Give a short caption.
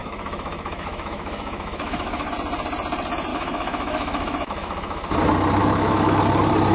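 An engine running steadily.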